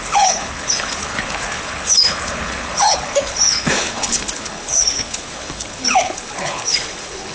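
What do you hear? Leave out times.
Dogs whining and yipping in short calls, about a dozen spread through.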